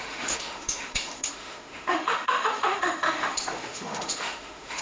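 Two Shih Tzus play-wrestling, giving a quick run of short, pitched yips and growls about two seconds in, after a few soft scuffling clicks.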